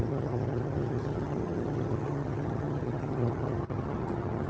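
Airliner cabin noise in flight: the steady low drone of the engines and rushing air, with a momentary drop almost four seconds in.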